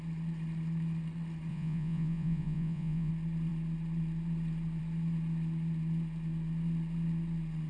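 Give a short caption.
Yamaha WaveRunner jet ski engine running steadily at cruising speed, a steady hum with a strong low note.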